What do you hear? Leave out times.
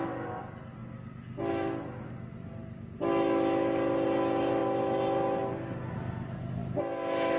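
BNSF diesel freight locomotives sounding their horn in a series of long and short blasts, the horn's pitch dropping as they pass close by. After them, the covered coal hopper cars rumble and clack steadily over the rail joints.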